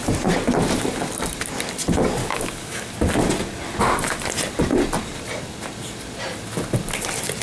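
Italian greyhounds' paws thumping and pattering on carpet as they jump and bounce about, a series of irregular soft thumps.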